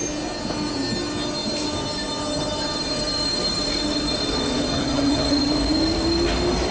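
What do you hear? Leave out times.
A Cercanías electric multiple unit pulling out of the station.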